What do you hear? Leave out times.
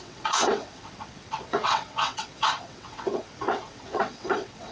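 Rubik's cube being turned quickly in the hands.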